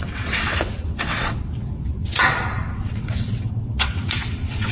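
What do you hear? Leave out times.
A smartphone being crushed under the ram of a 12-ton hydraulic bottle-jack shop press: the glass screen and body crackle and snap in a dense run of sharp clicks and pops, with a low rumble underneath. The cracking grows louder and more frequent as the press closes.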